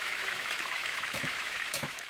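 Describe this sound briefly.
Snakehead fish deep-frying in hot oil.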